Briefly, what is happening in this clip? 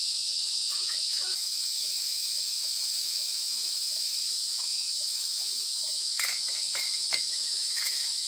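Steady high-pitched insect chorus, with scattered light clicks and knocks.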